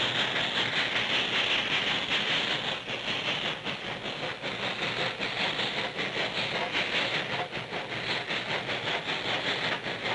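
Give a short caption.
A Norfolk & Western Y-class 2-8-8-2 articulated steam locomotive working a freight train past, with steady steam exhaust and the wheels clattering over the rail joints.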